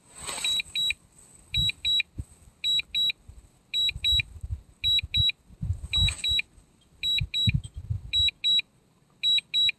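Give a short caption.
DJI Mini 2 return-to-home alert.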